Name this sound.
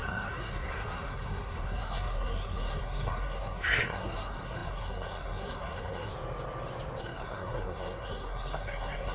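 insects and birds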